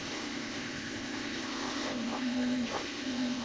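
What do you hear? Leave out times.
Judd V10 engine of a Pescarolo 01 Le Mans prototype heard from onboard at racing speed, its pitch climbing as it accelerates.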